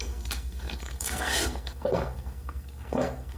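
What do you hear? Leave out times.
A person chewing and biting food close to the microphone, with scattered small clicks and taps, over a steady low hum.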